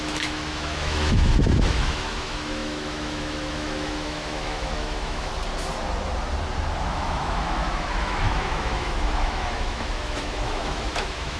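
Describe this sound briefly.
Metal tools clanking and a tool chest being rummaged through, with a few sharp knocks and clatters.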